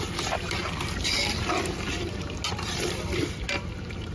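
A slotted metal spatula stirring thick chicken curry in a large metal cooking pot: soft wet scraping, with three sharp clinks of the spatula against the pot.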